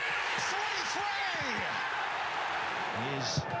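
A stadium crowd cheering and shouting after a goal, with many voices rising and falling over one another.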